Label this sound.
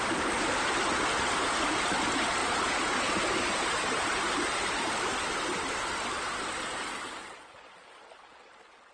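water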